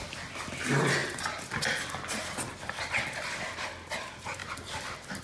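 Shiba Inu puppies and a small dog playing: panting and scuffling, with scattered sharp clicks of paws on a concrete floor and a louder scuffle about half a second in.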